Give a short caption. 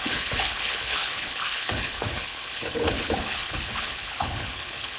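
Crushed ginger, garlic and green chilli sizzling in hot oil in a pan, the sizzle starting suddenly as it goes in, with a spoon stirring and scraping now and then.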